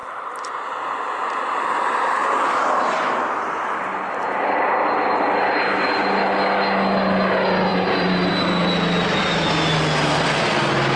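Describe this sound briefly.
Lockheed P-2V Neptune air tanker passing low overhead: the drone of its two radial piston engines and propellers.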